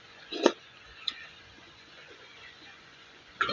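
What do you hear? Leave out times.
Close-up eating sounds of a person eating rice by hand: chewing and lip smacks coming as short, scattered sounds.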